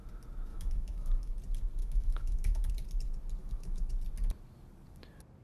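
Typing on a computer keyboard: a quick, irregular run of keystrokes that stops abruptly about four seconds in.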